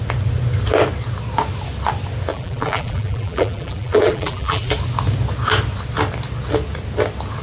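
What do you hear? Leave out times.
Chewing and crunching a Bablu-brand slate pencil in the mouth.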